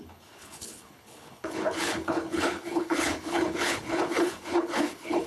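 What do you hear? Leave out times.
Hand tools working a cherry branch: a series of separate scraping and paring strokes as a saw and chisel take off stubs and bark.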